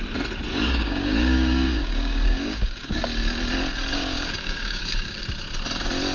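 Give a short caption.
Dirt bike engine running under varying throttle while riding a trail.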